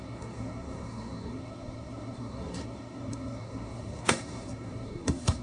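Steady low hum, with one sharp click a little over four seconds in and two softer knocks near the end.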